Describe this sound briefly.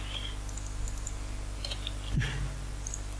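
Computer mouse and keyboard clicks.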